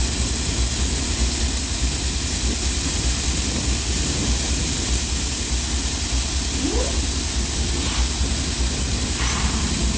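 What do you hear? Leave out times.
Idling diesel locomotives, among them Union Pacific's EMD SD70ACe heritage unit 1989, with a steady low rumble.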